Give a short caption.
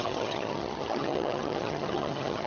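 River water flowing and lapping close by, a steady rush of current, with a few brief rustles over it.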